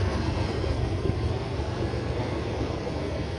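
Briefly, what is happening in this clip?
CSX mixed freight train of tank cars, hoppers and boxcars rolling past at speed: a steady rumble of steel wheels on rail with clickety-clack over the rail joints, swelling a little now and then as cars go by.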